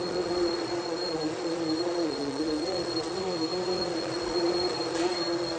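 Bagless upright vacuum cleaner running as it is pushed over a rug: a steady motor hum that dips and rises slightly in pitch, with a thin steady high whine above it.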